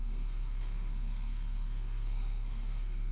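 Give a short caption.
Volvo B7TL bus's 7.3-litre diesel engine running steadily under way, heard from inside the passenger cabin, its sound sitting mostly in the low range.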